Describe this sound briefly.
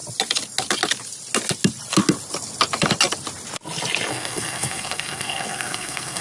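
Light clicks and taps of thin bamboo strips being trimmed with a knife and woven around a frame of bamboo stakes.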